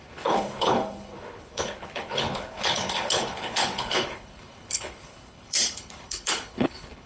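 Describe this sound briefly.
Scattered metal clicks and clinks from a scroll chuck being fitted on a wood lathe's headstock spindle and tightened with its chuck key. The clicks come in a busy cluster early on.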